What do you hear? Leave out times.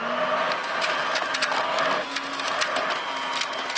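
Electrolux Trivac Broom stick vacuum cleaner switching on, its motor spinning up to a steady whine over the rush of air. Many sharp clicks run through it as grit and small stones from the dirt rattle up through the floor nozzle.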